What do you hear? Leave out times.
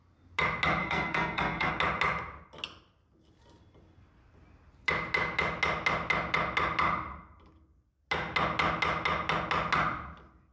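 Hand carving chisel being driven into wood with a hammer.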